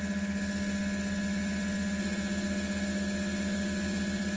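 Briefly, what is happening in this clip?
AL960B mill drill's motor and spindle running with a steady hum as a 6 mm end mill cuts a keyway into a mower deck spindle shaft.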